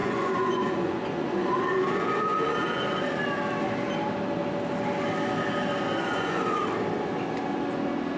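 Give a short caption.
Haas TM-2 CNC mill's Z-axis servo drive and ball screw whining as the spindle head jogs.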